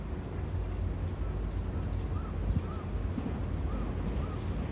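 A bird calling in the distance: five short, thin, arching notes spaced about half a second to a second apart, starting about two seconds in, over a steady low outdoor rumble.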